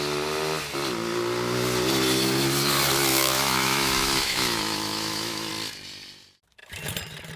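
Small single-cylinder pit-bike engine of an off-road go-kart revving as it drives. It rises and drops in pitch several times, runs high and steady through the middle, then fades away. A brief noisy burst follows near the end.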